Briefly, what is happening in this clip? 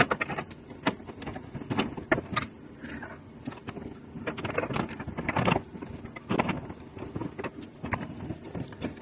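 Irregular clicks, small knocks and rustling as the plastic plug-in terminal connectors and wires of a CO2 laser cutter's controller wiring are handled and pulled about.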